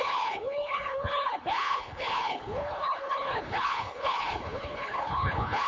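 A group of schoolchildren chanting loudly in unison at a protest, many high voices shouting short phrases over and over in a steady rhythm.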